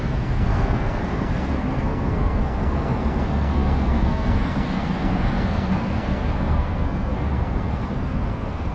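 City street traffic, cars driving on wet road: a steady hiss of tyres with a low rumble.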